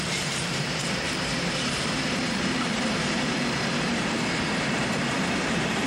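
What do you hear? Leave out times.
Freight train of tank wagons rolling past on the tracks, with steady wheel-on-rail noise.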